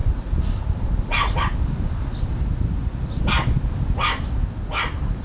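Chihuahua puppy barking: about seven short, high-pitched barks at uneven intervals, some in quick pairs, over a steady low rumble.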